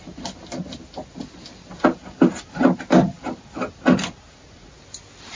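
Hand screwdriver working screws out of a treadmill's plastic console cover: a string of irregular small clicks and taps, stopping about three and a half seconds in.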